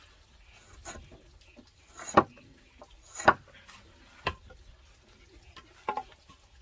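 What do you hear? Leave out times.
Hand woodworking on a plank.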